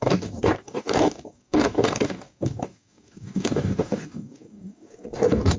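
Irregular knocks, taps and scuffing close to the microphone, from people and gear moving about in a small wooden boat.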